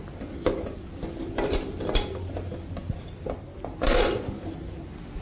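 Light clinks and knocks from wiping a stainless-steel toilet-roll holder and nearby bathroom fittings with a cloth, with one louder clatter about four seconds in.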